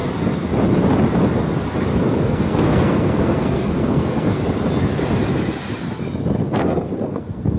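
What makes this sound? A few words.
passing train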